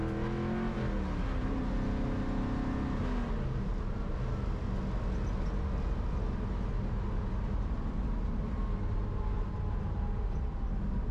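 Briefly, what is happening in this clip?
1955 Chevrolet Bel Air's engine and exhaust heard from inside the cabin, pulling away from a stop.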